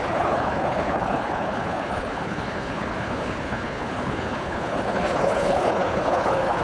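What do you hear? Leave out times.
Steady road traffic from a multi-lane city street, cars and buses passing.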